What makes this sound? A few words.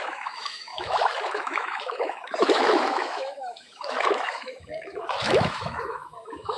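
lapping waves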